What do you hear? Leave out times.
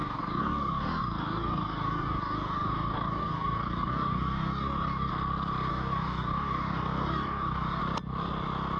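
Dirt bike engine running steadily while riding a trail.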